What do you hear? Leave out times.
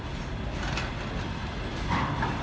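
Container freight train's loaded flat wagons rolling past close by.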